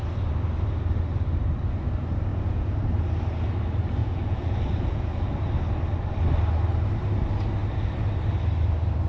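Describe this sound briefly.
A steady low engine rumble with a droning hum, running on without pause.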